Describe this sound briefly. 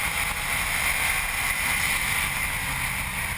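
Heavy wind rush and tyre and road noise on a front-bumper-mounted camera of a Subaru WRX STi at track speed. The turbocharged flat-four engine is faintly heard beneath.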